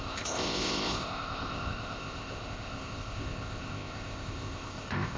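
MIG welder arc on stainless steel exhaust tubing: one short burst of welding noise, under a second long, about half a second in, over steady shop background noise. A single sharp knock near the end.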